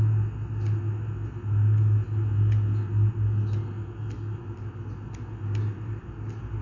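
Scattered faint ticks of a number being typed on a smartphone's on-screen keyboard, over a steady low hum.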